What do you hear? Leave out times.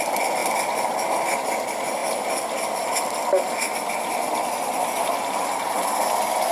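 A G-scale garden-railway locomotive running steadily across a metal girder bridge, with a fast run of light clicks from the wheels and track.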